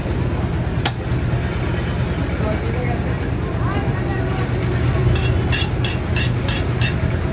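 Butcher's knife striking goat meat and bone on a wooden chopping block: one sharp knock about half a second in, then a run of six quick strikes at about four a second. Under it is a steady murmur of market voices and traffic.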